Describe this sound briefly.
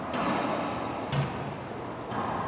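Racquetball rally.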